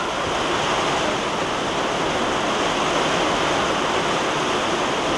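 Storm wind and rain making a steady, even rushing noise.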